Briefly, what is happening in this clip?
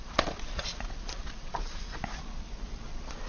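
Pages of an illustrated picture book being handled and turned: faint paper rustling with a few soft ticks, over a low steady hum.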